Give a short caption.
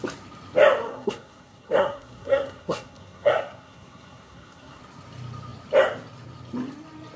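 Dog barking repeatedly.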